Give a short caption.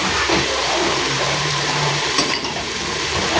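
Peruvian aderezo of garlic, cumin and ají amarillo and ají panca pastes sizzling in hot oil over low heat while it is stirred. A steady frying hiss runs throughout, with frequent scrapes and knocks of the utensil against the pot.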